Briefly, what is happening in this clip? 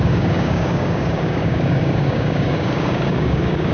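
Street traffic of small motorcycle engines: motorbikes, scooters and a motorcycle rickshaw running past in a steady mix.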